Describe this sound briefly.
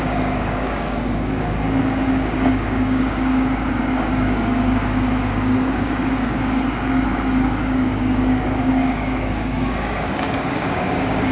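Diesel engine of a JCB tracked excavator running steadily as it digs.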